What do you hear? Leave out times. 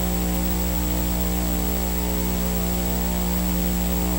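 Steady electrical mains hum with a stack of overtones and a faint high steady whine, unchanging throughout; nothing else is heard.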